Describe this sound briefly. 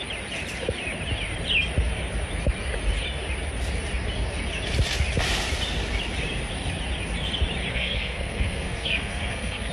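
Forest ambience: many short, high chirps scattered throughout over a steady background hiss and a thin, constant high whine, with a few faint clicks.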